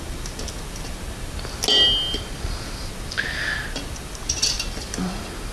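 Aftermarket motorcycle exhaust silencer handled on the floor, with a single sharp metallic clink about one and a half seconds in that rings briefly, and faint scraping and rustling afterwards.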